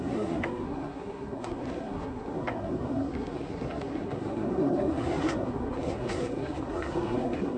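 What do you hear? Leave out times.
Rustling and crumpling of a bulky fabric trailer cover being handled and shoved onto a trailer roof, with scattered small knocks and clicks from the aluminium stepladder.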